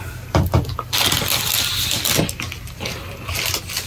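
Biting into and chewing a Taco Bell chalupa's fried shell: faint, irregular crunching and crackling starting about half a second in.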